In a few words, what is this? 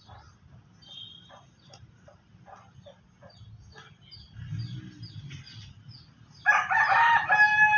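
rooster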